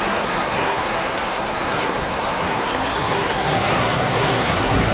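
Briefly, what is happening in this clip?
Steady wash of sea and wind noise, rising and easing slowly.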